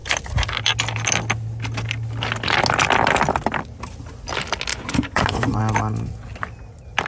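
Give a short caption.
Loose stones clinking and clattering against each other as hands shift and lift them, in many short, irregular knocks.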